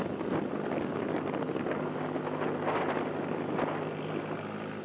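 A boat engine running, its steady low hum coming through clearly from about two seconds in, under wind buffeting the microphone.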